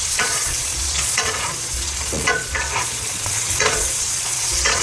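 Ribeye steaks sizzling in foaming butter in a cast iron pan, with a metal spoon scooping and clinking against the pan about once a second as butter is basted over the meat.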